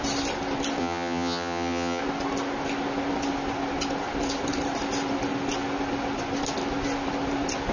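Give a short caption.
Close-up eating sounds of a person chewing and sucking on braised chicken feet: irregular wet clicks and lip smacks, a few louder than the rest, over a steady low hum.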